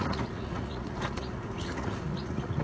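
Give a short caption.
Newly hatched chick peeping in an incubator.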